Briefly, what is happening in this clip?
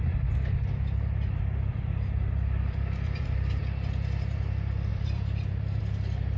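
Steady low outdoor rumble.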